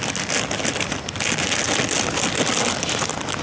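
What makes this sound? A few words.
rustling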